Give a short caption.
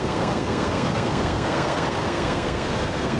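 Surf from a rough, wind-driven sea breaking and washing ashore, with wind buffeting the microphone.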